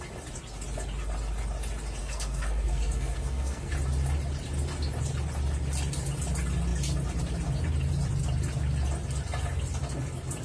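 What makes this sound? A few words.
rooster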